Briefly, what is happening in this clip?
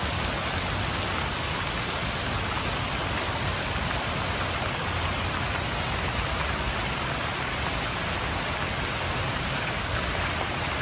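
Fountain water splashing steadily: jets falling back into a pool and many thin streams pouring over the rim into a channel below.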